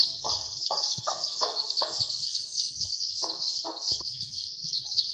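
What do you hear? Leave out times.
A brood of Aseel chicks peeping continuously in a dense, high chorus.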